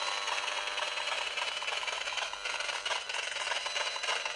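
EMFields Acousticom 2 RF detector's speaker giving a continuous howling, clicking buzz of rapid fine crackles, sounding the pulsed radio-frequency signal it picks up while its meter reads near the top of its scale. The user takes the signal for a directed-energy beam aimed at her head.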